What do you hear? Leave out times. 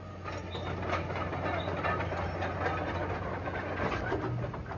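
Komatsu PC600LC-8 excavator's diesel engine running with a steady low hum.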